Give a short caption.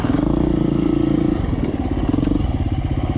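Off-road dirt bike engine being ridden under constantly changing throttle, its note repeatedly rising on the gas and dropping off again. Occasional sharp knocks and clatter come from the bike over rough ground.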